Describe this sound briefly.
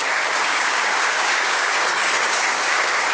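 Audience applauding steadily.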